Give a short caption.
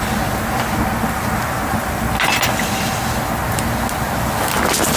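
Camp cookware being handled on a metal mesh table.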